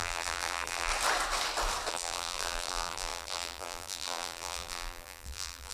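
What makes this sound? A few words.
applause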